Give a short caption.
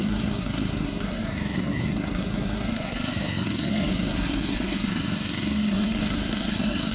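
Firman W01785 inverter generator running steadily.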